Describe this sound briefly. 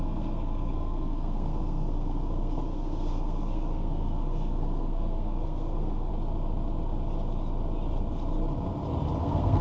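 Mercedes-Benz Citaro city bus's rear-mounted diesel engine idling at a stop.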